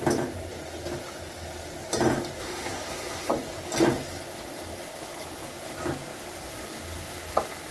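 Fried chicken pieces being pushed off a paper serviette with a knife into a pot of simmering stew: about seven soft knocks and light clinks of the knife against the metal pot over a faint steady sizzle of the boiling stew.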